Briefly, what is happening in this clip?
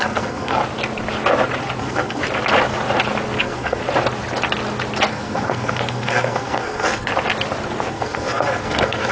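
A litter of Sarplaninac puppies eating from a bowl: a dense, irregular run of quick wet smacking and lapping clicks, with an occasional sharper knock.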